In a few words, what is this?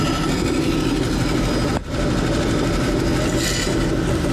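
bandsaw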